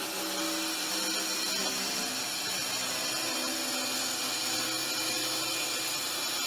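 Plunge track saw running steadily as it cuts through a thick walnut slab along its guide rail, its dust-extraction hose attached. The level drops sharply right at the end.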